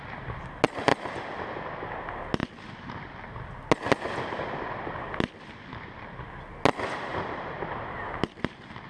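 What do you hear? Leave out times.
Fireworks display shells launching and bursting.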